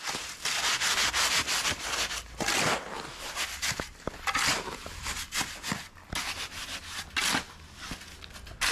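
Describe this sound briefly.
A steel shovel scraping along hard ground as it turns a wet sand-and-cement mortar mix by hand.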